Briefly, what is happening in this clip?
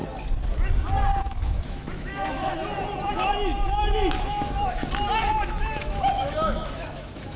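Players' shouts and calls carrying across an outdoor field hockey pitch, some drawn out.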